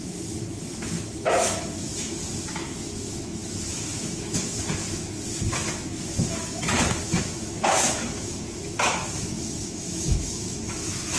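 A drywall taping tool scraping joint compound along a drywall wall in a few separate strokes, the loudest about seven and a half seconds in, over a steady low hum.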